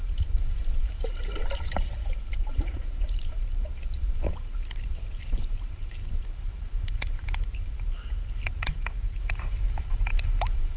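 Water lapping and trickling around a waterproof camera riding at the water surface, over a steady low rumble, with scattered small drips and clicks and one sharper click about eight and a half seconds in.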